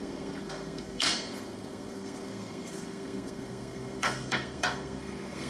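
A sharp click, then a quick run of three smaller clicks a few seconds later, from a supply lead being unplugged from a small circuit board and wires and a battery holder being handled on a bench. A faint steady hum lies underneath.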